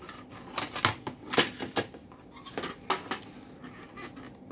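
Sharp clicks and knocks, about eight in the first three seconds and then stopping, as a Mitsubishi FR-D700 variable-frequency drive's circuit board is handled and lifted out of its plastic housing.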